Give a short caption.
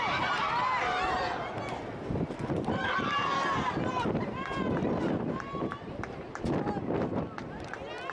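Raised voices shouting and calling out across an outdoor soccer field during play, in short scattered calls with no clear words, over a steady bed of open-air noise.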